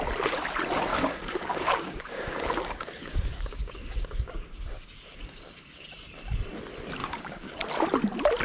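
Paddling a small boat across open water: paddle strokes splashing and water trickling off the paddle, busier at the start and again near the end, with a quieter stretch in the middle.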